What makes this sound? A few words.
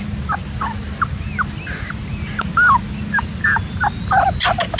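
puppy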